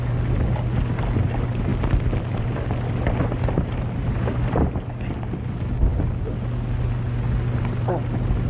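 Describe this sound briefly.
Steady hum and hiss of an old optical film soundtrack.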